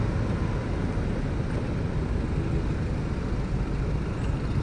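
Road traffic: a steady low rumble of engines in slow, close city traffic, heard from a motor scooter creeping behind a box truck.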